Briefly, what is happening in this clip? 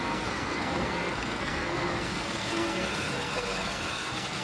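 Machine tools cutting steel bolt blanks: a milling cutter running through the metal with a steady mechanical clatter and high squealing tones.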